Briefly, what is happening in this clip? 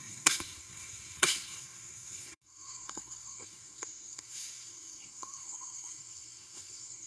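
Axe chopping the stalk of an oil palm fruit bunch.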